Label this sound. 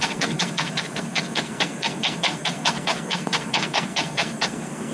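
felting needle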